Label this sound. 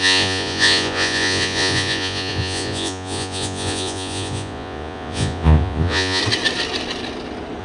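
toy car motor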